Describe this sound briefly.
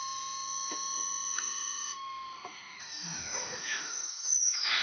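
9225 160kV brushless motor spinning a 3D-printed gyro disc weighted with loose ball bearings, running slightly off centre.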